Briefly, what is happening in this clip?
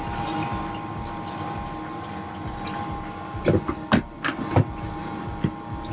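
Descaling solution poured from a flexible plastic bucket into a bucket of circulating liquid.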